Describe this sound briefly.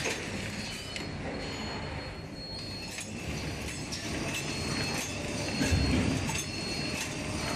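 Automatic plastic spoon, fork and knife packing machines running: a steady mechanical clatter full of quick clicks, with a thin high tone over it.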